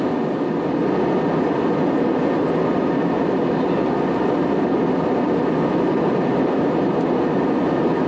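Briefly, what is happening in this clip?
Airliner cabin noise from inside an Airbus A320-214 in flight: the steady drone of its CFM56-5B engines and rushing air.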